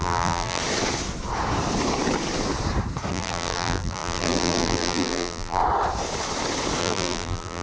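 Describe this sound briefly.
Skis scraping and carving through snow in a run of linked turns.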